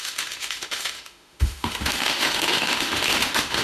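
Packaging crinkling and rustling as a hand rummages through a box of groceries, with a soft low thump about one and a half seconds in.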